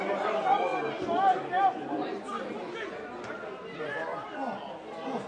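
Spectators' voices talking and calling out over one another, an indistinct chatter of several people.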